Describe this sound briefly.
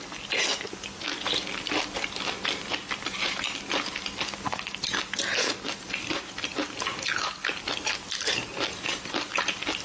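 Close-up crunching and chewing of chilli-sauce prawns: a fast, irregular run of crisp cracks as the crunchy prawn is bitten and chewed.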